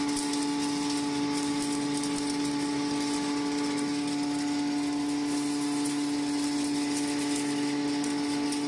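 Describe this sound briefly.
Soybean grinding mill running steadily while soybeans feed down from its hopper into the grinder: a loud, even motor hum over a constant grinding hiss.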